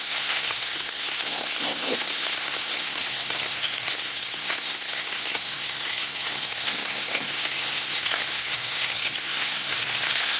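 Bacon strips sizzling steadily in a frying pan over medium heat, with constant fine crackling.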